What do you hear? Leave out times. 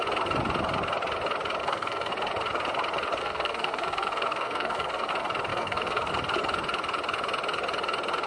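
7¼-inch gauge live steam 0-4-0 dock tank locomotive, a Southampton Docks shunter, running along the track under steam, heard close up from just behind its cab.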